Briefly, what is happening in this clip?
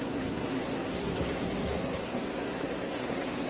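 Heavy tropical rain falling steadily.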